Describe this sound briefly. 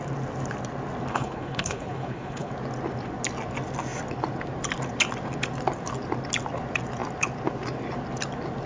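Close-up eating sounds: biting into and chewing tender boiled chicken, with many small wet mouth clicks and the tearing of meat pulled apart by hand, over a steady low hum.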